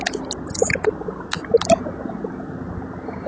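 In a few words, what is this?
clicks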